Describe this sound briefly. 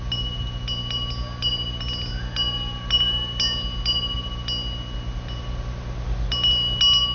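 Small metal wind bells hanging from pagoda eaves, tinkling at irregular intervals, each strike ringing on at the same few pitches.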